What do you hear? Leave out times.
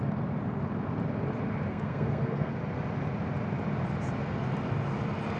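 Bombardier DS650 quad's single-cylinder four-stroke engine running steadily at low revs.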